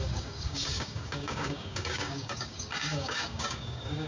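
Hand trowel scraping and knocking as wet concrete is worked into a steel column formwork around a rebar cage: a run of irregular sharp scrapes and clinks, busiest about three seconds in, with voices talking in the background.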